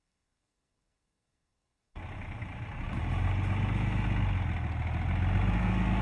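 Dodge Ram pickup truck's engine idling steadily. It comes in suddenly about one and a half seconds in, after near silence.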